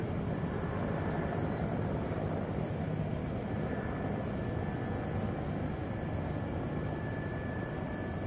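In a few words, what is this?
aircraft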